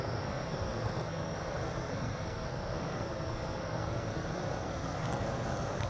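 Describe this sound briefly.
Onboard sound of a foam RC Vulcan model in flight, heard from a keychain camera on its nose: a steady rush of wind and motor noise with a high motor whine.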